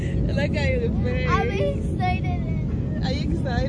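Steady low rumble of a Southwest Boeing 737's cabin in flight, heard from a window-row seat, with high-pitched children's voices over it.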